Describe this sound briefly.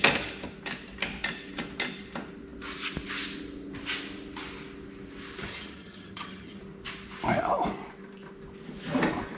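Irregular metal clinks and knocks of a lifting chain and hook as a cherry picker is positioned and its chain hooked to a tractor's hydraulic unit, with a steady high-pitched tone underneath.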